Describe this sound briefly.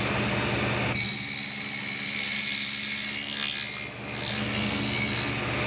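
Table saw with a wobble dado blade running steadily while it nibbles out a half-lap joint in a 2x6 board.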